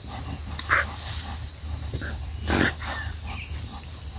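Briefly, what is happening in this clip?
A dog licking and snuffling at another dog's ear while grooming it: faint, soft wet licks and sniffs.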